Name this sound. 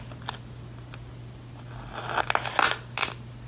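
sand cutting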